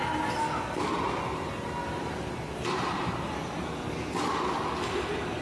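Tennis ball struck by rackets during a rally: three sharp pops about one, three and four and a half seconds in, each ringing briefly in the large indoor court hall.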